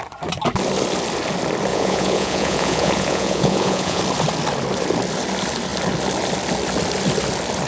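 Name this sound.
boat motor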